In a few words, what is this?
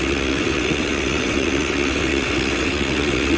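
torch flame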